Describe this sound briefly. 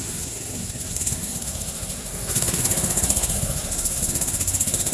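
A small engine running with a rapid pulsing beat.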